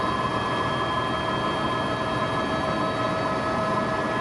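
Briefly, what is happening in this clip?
Helicopter in flight heard from inside its cabin: a steady loud rushing noise with several constant high whining tones over it.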